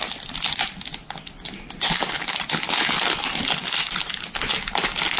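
Foil-lined Pokémon booster pack wrapper being torn open and crinkled by hand: irregular crackling and rustling, loudest about one and a half seconds in.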